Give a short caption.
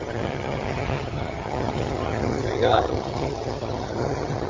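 Inline skate wheels rolling steadily over pavement.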